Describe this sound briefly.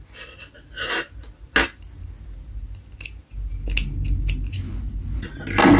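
Small spring-loaded thread snips cutting crochet yarn: a series of short snips and clicks.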